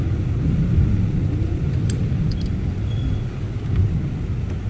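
Low steady rumble of background noise, with a couple of light clicks about two seconds in as a small hex key works the Z-axis screws of a resin 3D printer.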